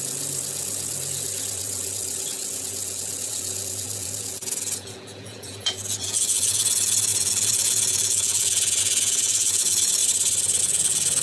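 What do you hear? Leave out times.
Rust being scrubbed off a carbon-steel cleaver blade by hand with an abrasive.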